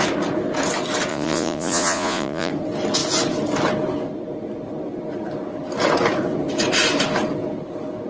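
Leaves and stems of a eucalyptus greenery garland rustling and rubbing as rose stems are pushed in among them, in irregular bursts that come mostly in the first half and again a couple of seconds before the end.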